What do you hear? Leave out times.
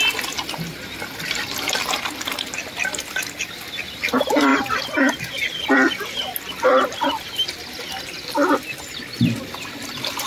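Ducks quacking in short, separate calls.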